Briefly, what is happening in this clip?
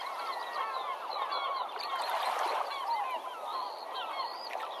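Many birds calling at once: a dense chatter of short squawks and chirps.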